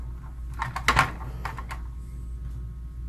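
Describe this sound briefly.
Scattered clicks and taps of a screwdriver, a screw and plastic parts as a projector's lamp fan is screwed back into the chassis.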